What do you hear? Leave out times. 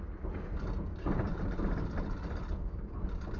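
A TW6000 tram running along the track: a steady rumble of wheels on rails and the running gear.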